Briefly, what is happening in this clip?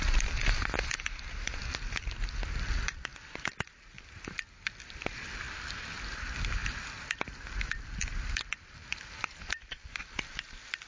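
Road bike riding through a heavy downpour on a wet road: a hiss of water spray from the tyres, gusts of wind rumbling on the microphone, and frequent sharp ticks of raindrops striking the camera.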